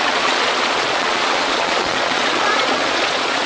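Shallow, rocky stream flowing steadily over stones, an even rush of water.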